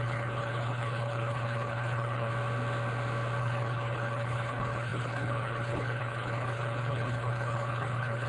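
Steady electrical hum with an even hiss beneath it, unchanging throughout, with no distinct event.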